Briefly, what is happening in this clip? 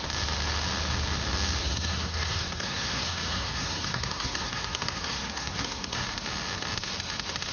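Electric arc welding on galvanized steel. A few short crackles come as the arc is struck.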